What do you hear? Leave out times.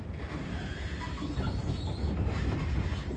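Running noise heard from inside a 415-series electric multiple unit: a heavy low rumble of wheels on rail with clatter over the track.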